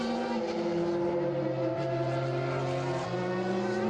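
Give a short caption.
Several endurance sports racing cars passing through a corner one after another. Their engine notes overlap and repeatedly fall and rise in pitch as they slow for the bend and accelerate away, a continuous loud racket of engines.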